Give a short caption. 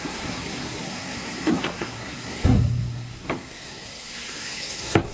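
Toilet flushing.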